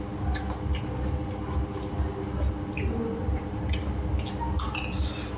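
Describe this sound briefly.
Close-up eating sounds: chewing and wet mouth noises, with scattered sharp clicks of a metal spoon and chopsticks against a rice bowl. A steady faint hum runs underneath.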